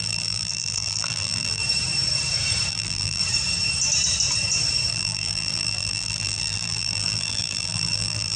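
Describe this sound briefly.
Insects droning steadily on one high, level tone, with short high chirping trills a few times, over a constant low rumble.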